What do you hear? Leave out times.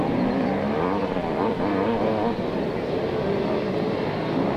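Several 500cc two-stroke motocross bikes racing. Their engines rise and fall in pitch continuously as the riders work the throttle through the track.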